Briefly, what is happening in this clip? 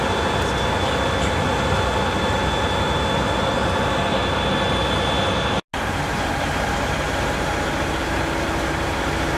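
Fire apparatus diesel engines running steadily, with a low drone and faint steady whines over it.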